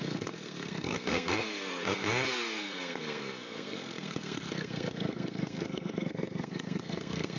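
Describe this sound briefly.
Large Stihl two-stroke chainsaw running at idle, not cutting.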